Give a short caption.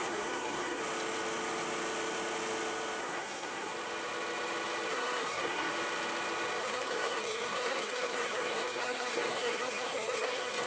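1969 Lucas 441B-72 horizontal boring mill running under power, its table traversing along the ways: a steady mechanical whine of drive motor and gearing with several held tones.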